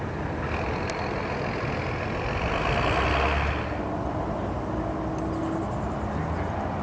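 Steady low rumble of a vehicle engine under outdoor noise. A louder rushing noise swells for a few seconds and cuts off abruptly about three and a half seconds in.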